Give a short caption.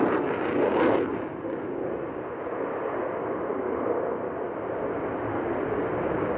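Sukhoi Su-27P fighter's twin AL-31F turbofan jet engines during a display flight.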